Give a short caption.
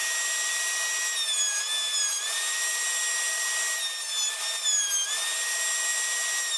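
A router table with a bearing-guided trim bit runs at a steady high whine. Its pitch dips briefly again and again as an OD green Micarta handle scale is pressed against the bit and trimmed.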